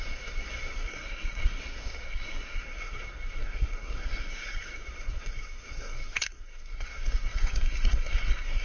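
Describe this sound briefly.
Wind rushing over a bike-mounted camera's microphone and the rattle of a mountain bike ridden fast over a rough dirt trail, a steady rumble. A sharp click comes late on, after which the rumble gets louder.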